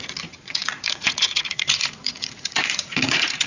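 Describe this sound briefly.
Plastic Lego bricks being pulled apart and handled.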